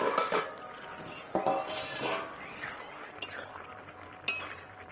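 A stainless-steel lid clattering as it is lifted off a steel pot and set down, then a metal spoon stirring and scraping in the pot of boiled potato, aubergine and banana flower, with a few sharp clinks against the rim.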